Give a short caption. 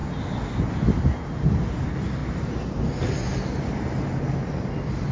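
Steady low rumble of vehicles in a parking lot, with wind on the microphone.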